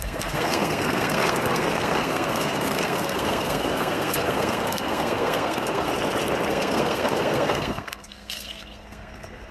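Loud road noise of a vehicle's tyre rolling over a gravel road, mixed with wind rush, heard from a camera mounted low beside the front wheel. About eight seconds in it drops to a quieter, steady drone of the vehicle driving, then cuts out abruptly near the end.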